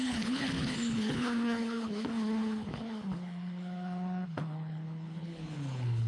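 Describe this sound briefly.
Rally car engines at full throttle: a Renault Mégane Maxi kit car's engine revving high and dropping repeatedly through downshifts and corners.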